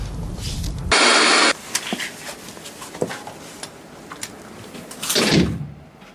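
A loud, even half-second hiss about half a second in. Then a quiet room with faint scattered clicks and knocks, and a louder rustle or creak near the end as a woman comes in through a door.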